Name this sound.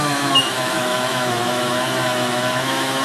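chainsaw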